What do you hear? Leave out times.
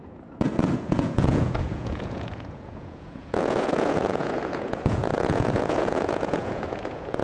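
Aerial fireworks shells bursting in loud, rapid clusters of bangs.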